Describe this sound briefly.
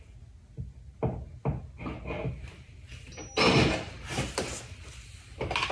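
Irregular knocks, clunks and rattles of hand work on a car's stripped door pillar and rocker panel, with a few louder thumps among them.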